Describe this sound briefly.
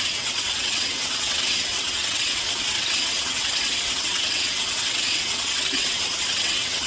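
Weighted hula hoop spinning around the waist: the weight's roller runs around the segmented track with a continuous, steady rattling clatter.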